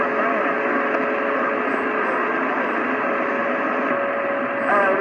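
CB radio receiver hissing with band noise between transmissions, with a faint steady tone and weak, garbled distant voices mixed in. The signal meter sits low, so no strong station is coming through; a voice begins to break through near the end.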